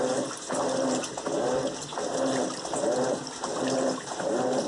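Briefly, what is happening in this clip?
Electrolux Turbo Limpeza 8 kg (LM08) top-loading washing machine in its wash agitation.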